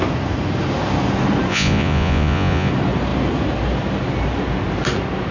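Three sharp single clicks over faint room tone: one at the start, one about one and a half seconds in and one a few seconds later.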